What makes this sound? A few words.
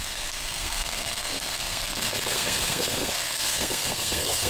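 frying pan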